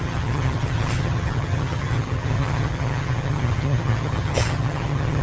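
Steady low machine hum over a background hiss, with one faint brief click about four seconds in.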